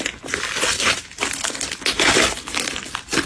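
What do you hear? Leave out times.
Fluffy pink slime squished, kneaded and stretched by hand.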